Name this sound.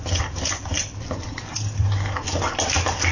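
spoon stirring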